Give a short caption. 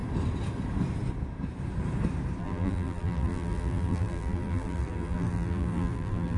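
Freight train's steel gondola cars rolling past at a steady speed: a constant rumble of wheels on the rails, with a faint thin steady squeal above it.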